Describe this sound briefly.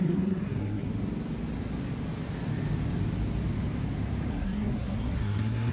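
Road traffic: vehicle engines running and passing in a steady low rumble that swells and fades, with a few sharp clicks of metal.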